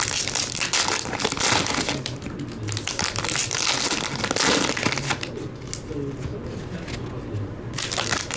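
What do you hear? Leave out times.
Foil trading-card pack wrappers crinkling as Panini Legacy packs are torn open and the cards pulled out. The rustle comes in repeated bursts with short quieter gaps between packs.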